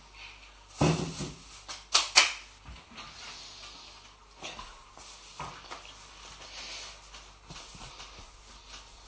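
Kitchen cupboard and things inside it being handled. A loud thump comes about a second in, then two sharp clicks about a second later, then a few light knocks.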